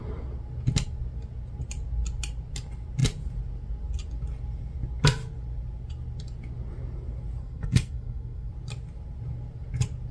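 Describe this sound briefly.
Craft knife blade cutting through two layers of paper: faint, irregular ticks and clicks as the blade pierces and lifts.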